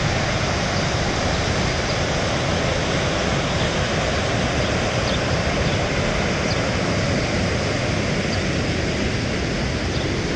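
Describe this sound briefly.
The Deschutes River rushing over shallow rocky rapids: a steady, even rush of water.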